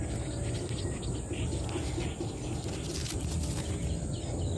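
Wind buffeting the microphone as a low, uneven rumble. A single sharp click sounds a little past three seconds in.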